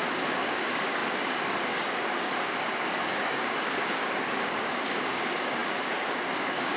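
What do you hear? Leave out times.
Steady rain falling, an even hiss of drops with faint individual drop ticks over it.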